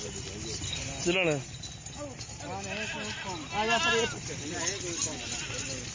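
A herd of Teddy goats bleating: several separate quavering bleats, the loudest about a second in and others between about two and a half and four and a half seconds in.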